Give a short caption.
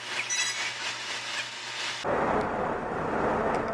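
Traffic noise on a busy city street, an even hiss without voices.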